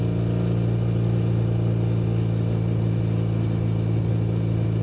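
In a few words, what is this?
motorcycle engine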